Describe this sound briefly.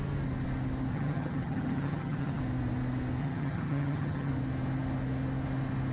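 S800 flying wing's 2212 1400KV brushless motor spinning an 8x6 APC propeller in flight, a steady droning hum over a constant rush of air.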